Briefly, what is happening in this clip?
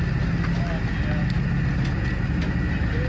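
A crane's engine running steadily with a low drone as it lifts a rebar cage upright, with a few faint metallic ticks.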